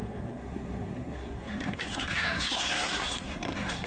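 A page of a picture book being turned by hand: a brief paper rustle and swish about two seconds in, over quiet room tone.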